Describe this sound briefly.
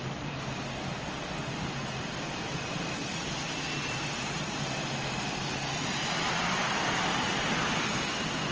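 Micro gas turbine of an indoor model jet running in flight: a steady rushing noise with a thin high whine that drifts slightly in pitch.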